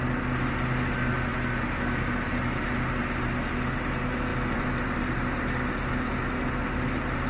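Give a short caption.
Heavy diesel engines of a large hydraulic excavator and a Caterpillar 777D haul truck running steadily during loading, a continuous low drone.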